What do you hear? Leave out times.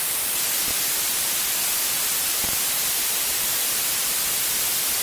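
Steady, unchanging hiss of static with no real sound of the ride in it: the helmet camera's audio failed and recorded only noise.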